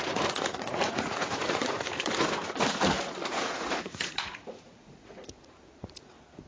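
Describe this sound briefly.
Plastic grocery packaging crinkling and rustling in irregular bursts as bags and packages are handled and shelved.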